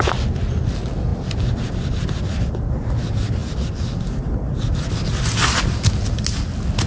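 Sticks and brush rustling and scraping as sticks are gathered and handled, with a few sharp cracks, two of them about five and a half seconds in. A steady low rumble of wind runs underneath.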